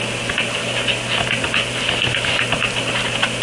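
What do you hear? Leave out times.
Keys of a small white USB mini keyboard clicking lightly as a sentence is typed: about twenty uneven, halting keystrokes.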